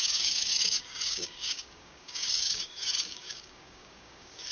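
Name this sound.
DC motor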